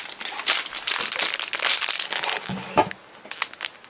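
Crinkling of a clear plastic bag of pin badges as it is handled, a dense run of crackles that thins out to a few scattered clicks near the end.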